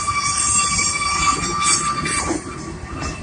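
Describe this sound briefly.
Freight train of covered hoppers and tank cars rolling past on a curve.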